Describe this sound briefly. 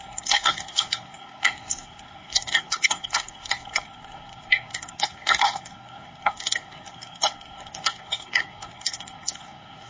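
Raindrops dripping onto a hard surface close to the microphone: irregular sharp ticks and taps, sometimes several in quick succession.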